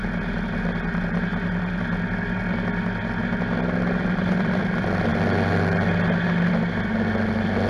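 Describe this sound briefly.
Motorcycle engine running at road speed, its note stepping up and down a few times with the throttle, under steady wind and road noise.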